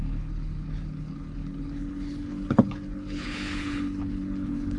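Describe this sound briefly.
Small electric heat gun running, its fan humming steadily while it shrinks heat-shrink tubing over soldered wire joints.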